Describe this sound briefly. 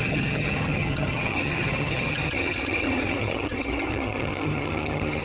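Wind buffeting the handlebar-mounted phone's microphone, with tyre noise on asphalt, as a mountain bike coasts downhill.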